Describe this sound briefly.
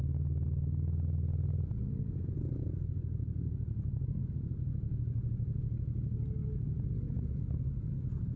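Yamaha MT-07's 689 cc 270-degree parallel-twin engine and exhaust running at low revs while riding at low speed.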